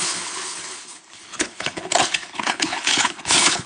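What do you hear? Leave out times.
Plastic shrink wrap crinkling as it is torn and peeled off a cardboard trading-card box.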